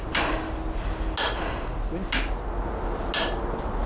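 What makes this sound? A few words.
clock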